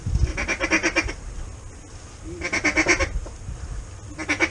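A duck call blown in short runs of rapid quacks, three runs about two seconds apart, calling to passing waterfowl.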